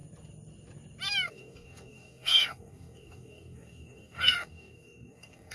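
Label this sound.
cat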